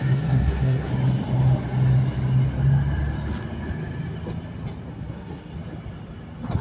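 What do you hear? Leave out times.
CrossCountry Class 220 Voyager diesel multiple unit pulling away, its underfloor diesel engines giving a steady low throb under the rumble of the passing carriages.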